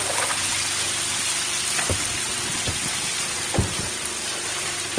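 A dense mass of small anchovies flapping and splashing in a lift net, making a steady hiss of pattering like heavy rain. A faint steady low hum runs underneath, and four dull thumps come between about two and five seconds in.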